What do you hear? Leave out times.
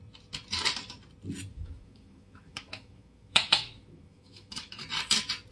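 Small metal watch parts and watchmaker's hand tools clicking and clattering on the bench in irregular short bursts, with single sharp clicks in between.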